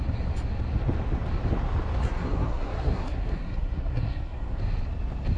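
Steady, gusty low rumble of wind and road noise from a pickup truck driving a bumpy dirt road, with a few faint knocks.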